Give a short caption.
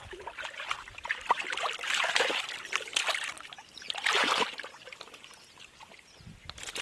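Thick muddy water sloshing and splashing in irregular bursts as a person wades and stirs through a water-filled mud hole in rubber boots.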